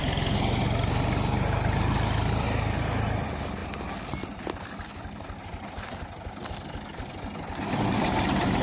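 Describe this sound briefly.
Ghazi tractor's diesel engine running while its front-mounted reaper cuts standing wheat.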